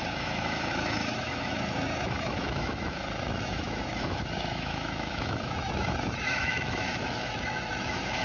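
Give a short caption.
Airbus H135 trauma helicopter running on the ground with its rotor turning.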